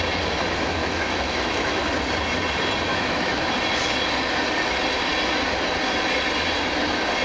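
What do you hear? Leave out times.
Covered hopper cars of a freight train rolling past close by: a steady, even noise of steel wheels on rail, with a strong low rumble.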